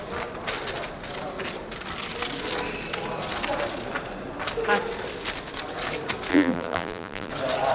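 Poker chips clicking and rattling as players handle them at the table: an irregular run of small, sharp clicks, with faint table chatter.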